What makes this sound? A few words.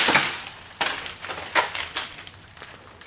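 plastic film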